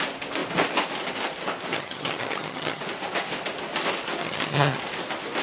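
Steady rain pattering, with scattered small clicks of eating and plates at the table and a short low hum about four and a half seconds in.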